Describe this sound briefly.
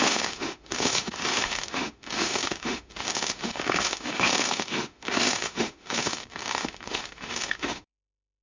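Fingers poking, squeezing and pressing slime, making crisp clicks and pops.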